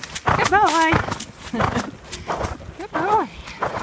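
A Thoroughbred's hoofbeats on a dirt trail covered in dry leaves, irregular strikes throughout. A rider's voice comes in twice, about a second in and again near the end, in short words that rise and fall.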